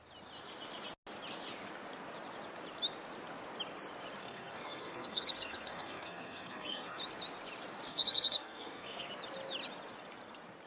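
Songbirds singing over a steady outdoor hiss: several overlapping quick trills and warbling phrases, fading near the end.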